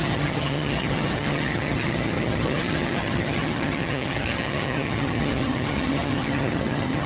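Amtrak California bilevel passenger train rolling away on the rails, a steady rumble of wheels on track with a few faint clicks over the rail joints.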